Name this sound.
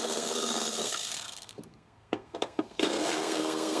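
electric ratchet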